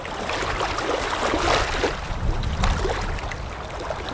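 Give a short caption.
Ocean surf: waves washing in and breaking on a beach.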